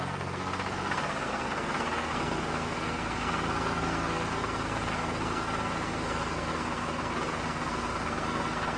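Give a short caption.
Tractor engine starting and running with a rhythmic beat.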